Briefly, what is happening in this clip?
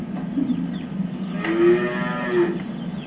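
A calf bawling in the barn.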